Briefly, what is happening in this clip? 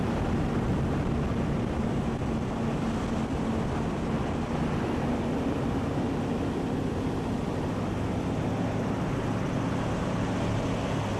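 Powerboat engines running flat out, a loud steady drone.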